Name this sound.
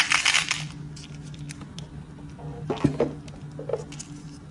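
candy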